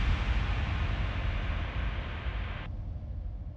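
The closing tail of a hard house track: a wash of white-noise hiss over a low rumble, fading steadily after the final hit. The hiss cuts off abruptly about two and a half seconds in, leaving only a faint low rumble.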